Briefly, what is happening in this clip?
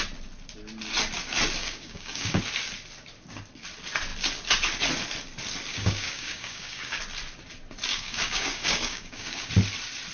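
Trading-card pack wrappers crinkling and tearing as packs are ripped open and handled.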